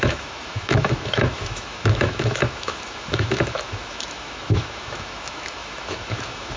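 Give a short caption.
Hands kneading, pulling and slapping slime down into a plastic tub: about a dozen irregular short slaps and knocks.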